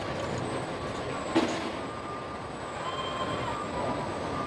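Car body-shop assembly line with KUKA industrial robots and conveyors running: a steady mechanical din with a thin, steady whine through it. There is one sharp click or clank about one and a half seconds in.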